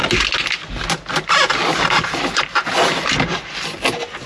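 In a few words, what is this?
cordless drill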